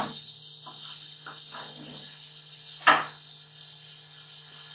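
Wooden spatula stirring and scraping cooked rice in a metal pot, with two sharp knocks of the spatula against the pot: one at the start and a louder one about three seconds in. A faint steady hum runs underneath.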